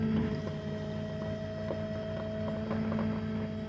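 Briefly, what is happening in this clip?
Shed-moving trailer rig's motor running with a steady hum.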